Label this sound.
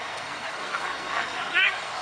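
referee whistle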